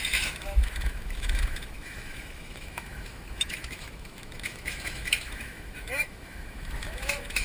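Footsteps and gear rustling from a player on the move, with a steady wind rumble on a head-mounted camera microphone. Faint distant voices call out near the end.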